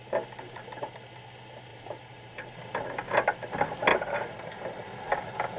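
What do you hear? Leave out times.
Underwater, inside a wire crab pot: irregular clicks and scratches, typical of crabs clambering over the wire mesh and bait cage, over a faint steady hum.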